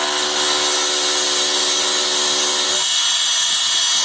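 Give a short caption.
Sieg X2.7L mini milling machine cutting aluminium. A steady hum while the cutter spins.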